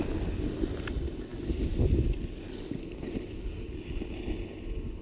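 Wind rushing over the microphone of a camera worn while skiing downhill, with skis hissing over packed, groomed snow. A couple of faint clicks stand out, about a second in and near the end.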